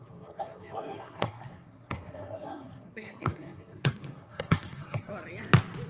Soundscapes > Urban
Jovenes juegan al basket en cancha Bolivia
Young people chat and play football and basketball in a court at night in Santa Cruz de la Sierra, Bolivia.
de, Cruz, Basketball, South, Court, la, Santa, Sierra, Youngsters, football, field, Bolivia, America, recording